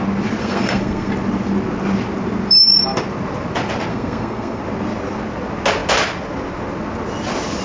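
A steel grill tray clanks sharply against metal, with a brief ring, as it is pulled out from under an overhead salamander grill about two and a half seconds in. A couple of lighter knocks follow about five and a half seconds in. Underneath runs a steady kitchen rush with a low hum.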